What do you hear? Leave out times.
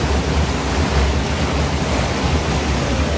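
Loud, steady rush of flowing water in a water-channel tunnel, with a low rumble underneath.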